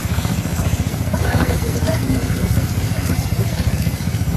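An engine running steadily with a low, even hum and faint voices behind it.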